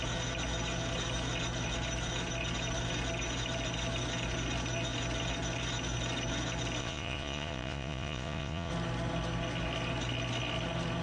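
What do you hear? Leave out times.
Metal lathe running steadily, its spindle turning the bar stock while a parting tool cuts it off to length, with cutting oil applied.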